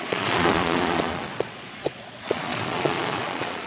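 A hand-held rock knocking against a crusted coin concretion on a flat stone, several sharp knocks as the lump is broken open, over a steady wash of surf and wind noise.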